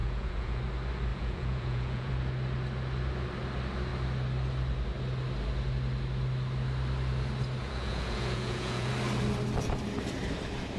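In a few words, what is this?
freight train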